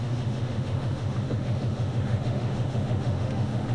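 Gold-processing plant machinery running with a steady low hum, with wash water running over the riffled deck.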